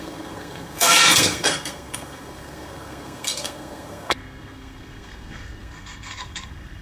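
A 3D-printed PLA test piece, printed lying flat, snaps under tension in a chain-and-crane-scale pull rig with one loud, sharp crack about half a second in. The chain and shackles then rattle and clink a few times as the load drops away.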